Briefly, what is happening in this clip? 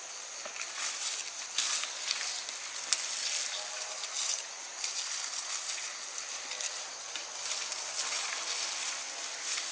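Grass and weeds rustling and crackling in irregular bursts as they are pulled up and handled by gloved hands, over a steady high hiss.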